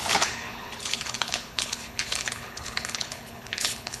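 Small snack wrapper of a Pepero pack crinkling in scattered sharp crackles as it is handled and worked open by hand.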